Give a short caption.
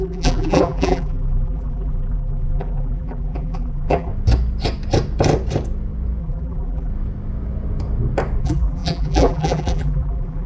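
Small clicks and taps of a precision screwdriver and tiny screws against a phone's metal frame, coming in a few short clusters as screws are backed out and set down. A steady low hum runs underneath.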